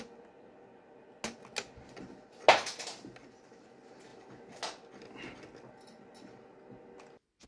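Scattered sharp clicks and knocks of laptop chassis parts being handled, the loudest a short clatter about two and a half seconds in, over a faint steady hum; the sound cuts off suddenly near the end.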